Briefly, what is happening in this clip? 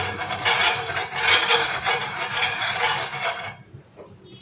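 Steel spoon rubbing and scraping across a nonstick dosa pan in repeated strokes, spreading a little oil.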